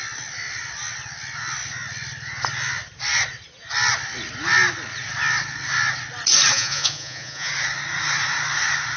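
Crows cawing again and again from a flock. About two-thirds of the way through there is a single sharp crack, the loudest sound, and a fainter click follows about half a second later.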